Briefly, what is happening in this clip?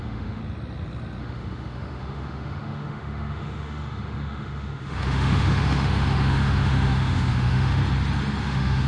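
Kubota M6040SU tractor's four-cylinder diesel engine running steadily as it works through deep paddy mud with a rotary tiller on the back.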